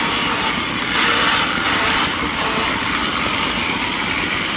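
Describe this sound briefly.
Milking parlour equipment running: a steady hiss of vacuum and air from the milking units.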